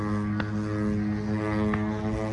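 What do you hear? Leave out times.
Engine and propeller of an aerobatic radio-control airplane in flight.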